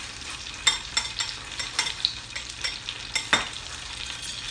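A metal fork stirring eggs in a ceramic bowl, with irregular taps and clinks against the bowl. Under it, a steady hiss of butter sizzling as it melts in a pan.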